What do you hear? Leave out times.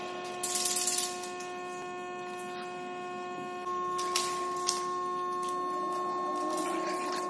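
Short hisses of an aerosol spray-paint can, a few times, over a steady hum of several tones.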